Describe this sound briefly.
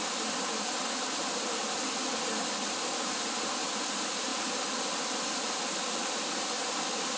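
Waterfall pouring down a rock face and splashing onto the rocks below: a steady, even rush of falling water.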